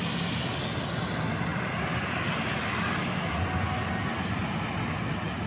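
Steady vehicle noise, a low rumble under a rushing hiss that swells and fades around the middle.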